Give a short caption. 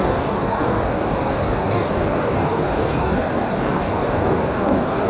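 Steady rushing rumble of wind on the microphone.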